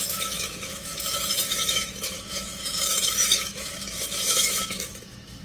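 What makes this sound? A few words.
charms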